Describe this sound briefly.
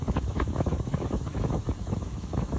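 Heavy wind buffeting the microphone aboard a moving motorboat, over the steady rush of the boat's engine and wake spray.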